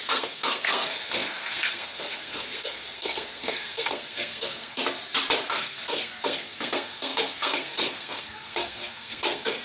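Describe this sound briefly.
Egg and vegetables sizzling in a hot steel wok while a metal ladle scrapes and clanks rapidly against the wok in stir-frying.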